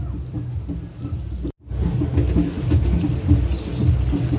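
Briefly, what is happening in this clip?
Steady rushing, watery noise, like running water.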